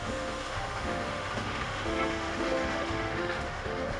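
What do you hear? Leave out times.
Mahindra tractor's diesel engine running steadily as its front loader eases a large log down onto the sawmill bed.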